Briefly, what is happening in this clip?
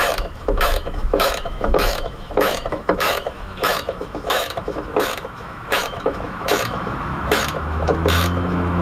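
Hand ratchet wrench clicking as it is worked back and forth to drive a fastener and fix the hose hanger to the fence.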